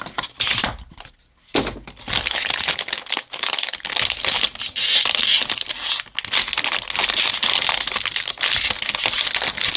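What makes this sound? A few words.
plastic bag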